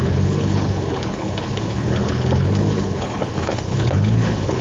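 A vehicle engine running at low speed, its pitch stepping up and down, with a few sharp clicks a little after halfway.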